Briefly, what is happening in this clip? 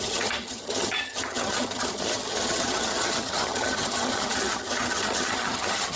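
Hundreds of neodymium magnet cylinders and chrome-plated steel ball bearings clattering, clicking and snapping together as a magnet pyramid is crushed and pushed flat by hand. The rattling runs continuously.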